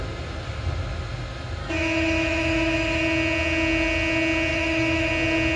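Paris Métro train's door-closing warning buzzer: a steady pitched buzz lasting about four seconds while the train stands at the platform, followed near the end by the thud of the doors shutting.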